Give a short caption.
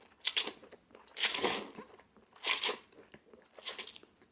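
Close-miked eating: Korean potato noodles slurped in several short bursts.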